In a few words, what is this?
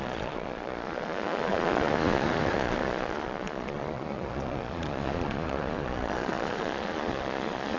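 surf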